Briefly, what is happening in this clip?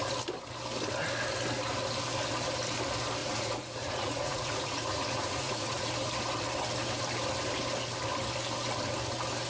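Steady rush and splash of water running through a reef aquarium's sump and scrubber plumbing, over a low steady hum.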